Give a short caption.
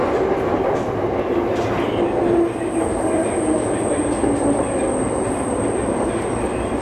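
Yamanote Line electric commuter train rolling into a station, the whine of its motors slowly falling in pitch as it brakes, over steady wheel-on-rail rumble.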